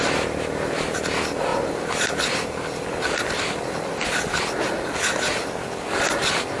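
Steady bicycle riding noise on the road, with three sharp clicks about two, three and six seconds in.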